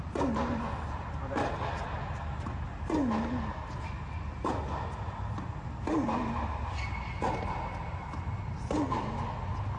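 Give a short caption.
Tennis rally.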